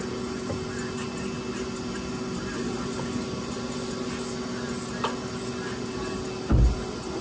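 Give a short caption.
Steady low hum with a few light clicks.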